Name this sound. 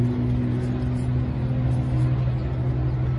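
engine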